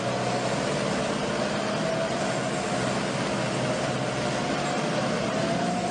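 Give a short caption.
Tractor diesel engines running hard under load as two tractors pull against each other in a tug-of-war, a steady drone with a high whine that rises and falls slightly in pitch.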